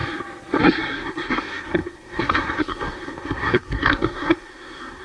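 Rustling, rubbing and bumping on the camera's microphone as it is carried and jostled against a jacket while walking, in irregular bursts with several sharp knocks.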